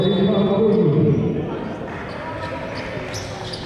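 Off-microphone voices in a basketball gym during a stoppage in play: one voice calls out for about the first second and a half, then fainter gym noise with a few small knocks.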